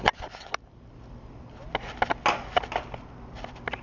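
Sharp plastic clicks and taps as a vertical blind carrier is pried and popped out of its headrail with a small flat screwdriver blade, then a quieter stretch with a few scattered clicks as fingers work the carrier loose.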